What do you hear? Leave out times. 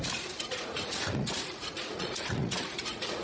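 Mechanical stamping press running a progressive die in continuous strokes.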